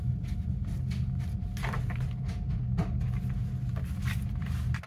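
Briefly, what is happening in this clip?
Pages of a paper CD booklet being turned and handled, a string of short papery rustles and flicks.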